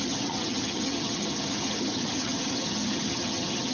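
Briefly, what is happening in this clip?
Pork and cherry tomatoes sizzling steadily in a stainless-steel frying pan as they are stirred with a wooden spatula. A few light knocks of the spatula against the pan are heard.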